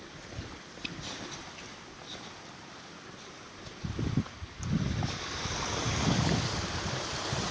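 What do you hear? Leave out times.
Wind buffeting the microphone in rumbling gusts, with scattered small knocks and scuffs of footsteps on a rocky mountain path.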